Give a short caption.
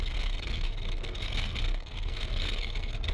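Race car at speed on track, heard from inside the cabin: a loud steady rush of wind and road noise, with the engine's note faintly audible climbing several times as the car accelerates.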